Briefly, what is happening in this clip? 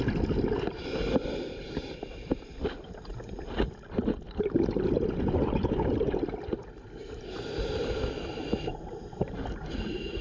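Scuba diver breathing underwater through an open-circuit regulator.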